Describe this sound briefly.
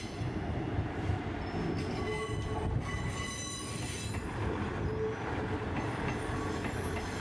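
Diesel multiple unit's wheels squealing in several bouts of high-pitched shrieking as it runs over curved junction pointwork, over a steady rolling rumble.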